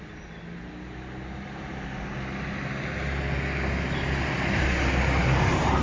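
A motor vehicle's engine approaching, its low steady hum growing gradually louder throughout.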